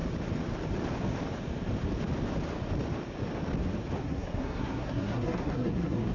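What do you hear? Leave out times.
Wind buffeting a microphone held out of the window of a moving train, over the steady noise of the train running along the track.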